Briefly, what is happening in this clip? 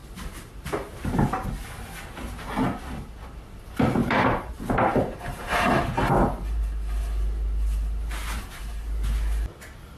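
Irregular wooden knocks and clatter as pieces are handled.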